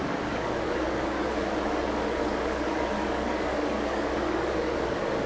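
Refrigerated truck body's evaporator unit running, its fans blowing a steady, even whir with a low hum underneath.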